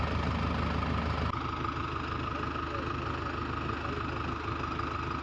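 Engine idling at a steady speed, with a constant hum and a steady high tone over it. The sound changes character abruptly about one and a half seconds in.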